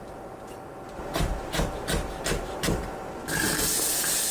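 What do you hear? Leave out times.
Doenjang and vegetables sizzling as they are stir-fried in a pot, a spatula scraping and clicking as it stirs.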